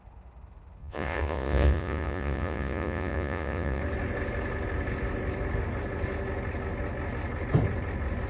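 Ford 6.9 L IDI diesel V8 cold-starting in deep frost on glow plugs: about half a second in it cranks briefly and fires, then settles into a steady, loud idle. A single sharp knock sounds near the end.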